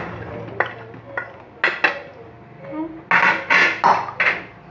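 A plate and utensils clink and knock against a pan as paneer cubes are tipped into the simmering noodles. There are a few light clicks at first, then a louder run of clattering knocks about three and a half seconds in.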